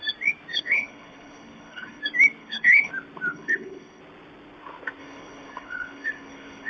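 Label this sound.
animal calls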